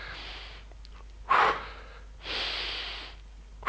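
A man breathing hard from the effort of lunges. Two sharp, loud exhales come about two and a half seconds apart, each after a slower, softer inhale.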